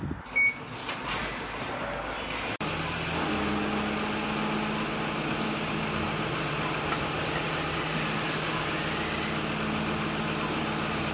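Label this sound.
tow truck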